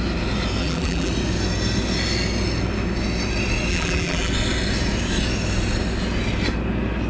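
Steel katana blade being drawn along a wet 1000-grit Shapton Kuromaku whetstone: a quiet, continuous scraping rub of steel on stone, ending with a small click about six and a half seconds in.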